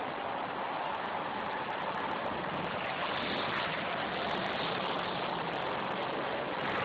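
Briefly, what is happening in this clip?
Go-kart engines running as karts lap an indoor track, a loud steady engine noise inside an enclosed concrete hall.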